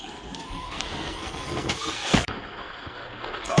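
Large electric RC truck tumbling in a crash on loose gravel: scattered knocks and rattles over a steady hiss. A brief rising motor whine comes about two seconds in, followed by one sharp, loud knock.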